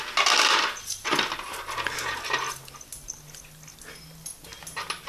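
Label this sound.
dog kibble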